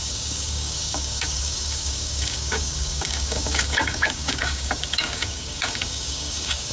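Flat-blade screwdriver clicking and tapping against the plastic mounting bracket of a Mustang's engine computer as it pries at a clip. About five sharp clicks, the loudest around halfway through, over a steady hiss and low rumble.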